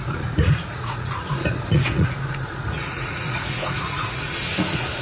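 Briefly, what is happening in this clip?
Hot starch water draining off cooked rice from a tipped brass pot, under a cloth-held steel lid plate, into a steel bowl.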